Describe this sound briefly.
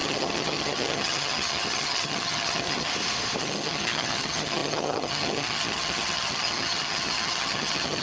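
Mobile crane's diesel engine running steadily as it powers the lift of a heavy load.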